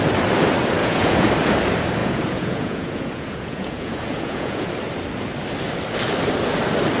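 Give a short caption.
Pacific Ocean waves breaking and washing over a rocky shore in slow, rolling surges.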